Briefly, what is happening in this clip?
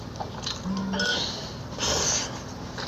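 Close-up eating sounds: biting into and chewing spicy shellfish coated in red chili oil, with wet smacks and crunches that come in irregular bursts.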